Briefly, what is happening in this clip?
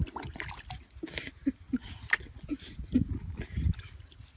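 Miniature bull terrier snapping at a tennis ball floating in a paddling pool: small irregular splashes and biting noises at the water's surface.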